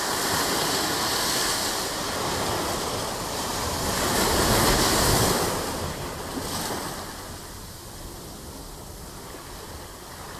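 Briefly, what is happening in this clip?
Ocean surf breaking on a sandy beach, a steady wash of noise that swells and ebbs.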